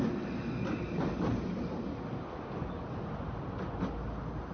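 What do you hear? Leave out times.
Meitetsu 2200 series electric train pulling away from a station.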